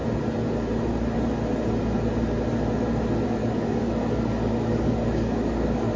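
Steady mechanical hum of a running machine fan, with several fixed tones over a low drone, unchanged throughout. A single short click right at the start.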